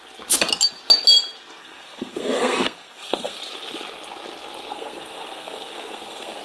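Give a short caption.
Pork neck slices sizzling steadily in honey-mustard sauce in a frying pan.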